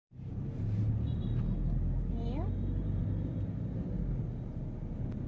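Steady low rumble of street traffic, with vehicle engines running, plus a few brief higher sounds about one to two and a half seconds in.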